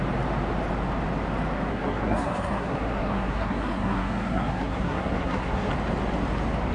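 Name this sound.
traffic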